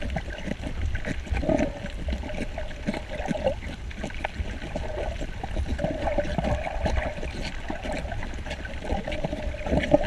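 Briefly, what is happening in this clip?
Water sloshing and gurgling, heard muffled underwater while snorkeling, over a constant low rumble, with swells that come and go.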